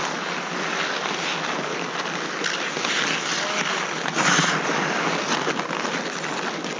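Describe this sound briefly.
Ice-hockey skates scraping and carving on outdoor ice, with scattered clacks of sticks and puck.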